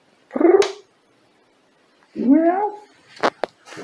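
A domestic cat meowing twice, two short calls with a wavering pitch, which the owner takes for asking for food.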